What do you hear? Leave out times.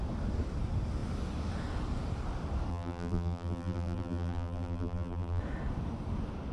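Wind buffeting the microphone of a camera riding on a moving bicycle, a steady low rumble, with street traffic noise beneath.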